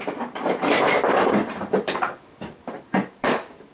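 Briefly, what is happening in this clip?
Rummaging.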